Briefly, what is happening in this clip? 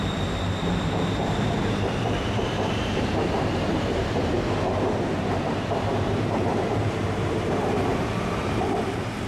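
Bangkok BTS Skytrain electric train moving off along the elevated track: wheels clattering on the rails.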